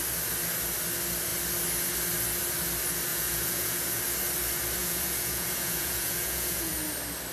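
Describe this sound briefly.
An electric motor appliance running with a steady hiss and a hum.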